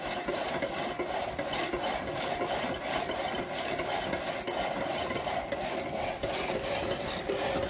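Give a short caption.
New Record dragsaw running: its stationary engine chugging steadily with a fast, even beat while the crank drives the long crosscut blade back and forth, rasping through the log.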